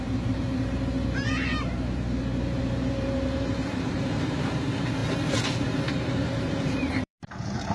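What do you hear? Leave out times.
JCB JS205 tracked excavator's diesel engine running steadily as the machine works.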